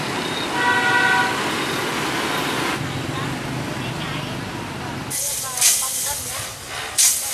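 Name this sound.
street traffic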